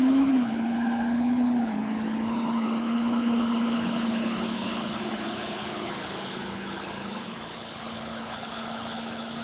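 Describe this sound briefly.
Diesel engines of lifted mega trucks pulling hard against each other under full load.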